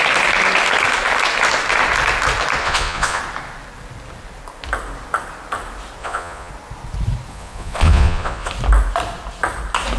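Spectators applauding for about three and a half seconds, then, after a quieter lull and one loud low thump, a table tennis rally: a ball clicking sharply off bats and table about twice a second.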